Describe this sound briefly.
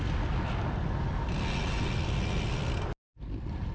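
Wind rushing over the microphone of a road bicycle being ridden, a steady low rumble.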